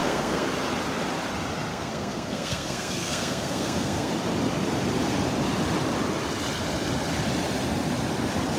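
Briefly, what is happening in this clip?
Gulf of Mexico surf breaking on a sandy beach.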